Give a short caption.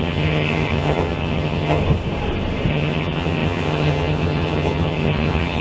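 Inside a Taiwan Railway Fu-Hsing express passenger coach running at speed.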